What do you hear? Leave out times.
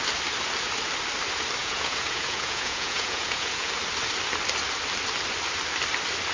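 Steady rain falling: an even hiss with many small drop ticks, at a constant level.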